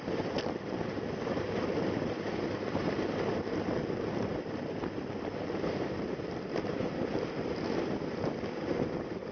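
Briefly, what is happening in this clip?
Motorcycle engine running steadily under way, its pitch wavering a little, with heavy wind noise on the microphone.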